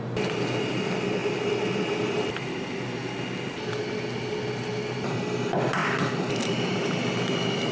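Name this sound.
boiling ramen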